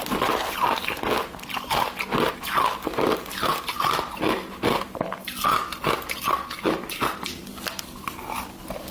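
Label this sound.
ice chewing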